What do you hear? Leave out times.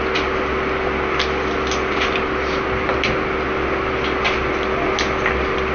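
Cooked alimasag (blue swimming crab) shells being cracked and picked apart by hand: scattered small crunches and clicks over a steady background hum.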